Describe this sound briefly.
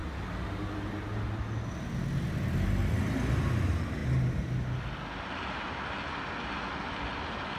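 City street traffic noise.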